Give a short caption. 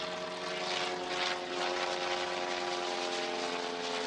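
Radio-controlled model aircraft's motor and propeller heard from on board, with air rushing over the microphone. The note holds steady.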